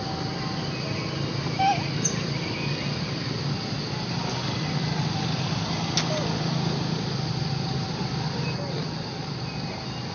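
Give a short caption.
Outdoor forest ambience: a steady, high-pitched insect drone over a low background hiss.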